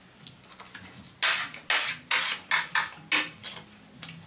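A metal fork clinking and scraping against a ceramic dinner plate during a meal: a quick run of sharp clinks, several a second, from about one and a half seconds in until nearly four seconds in.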